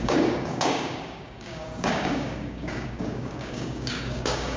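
Rattan swords striking shields and armour in armoured sparring: about six sharp cracks and thuds, the loudest near the start and about two seconds in, each echoing in a large hall.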